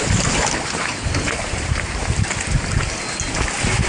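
Sea water surging and sloshing through a channel under lava rock, with irregular wind rumble on the microphone.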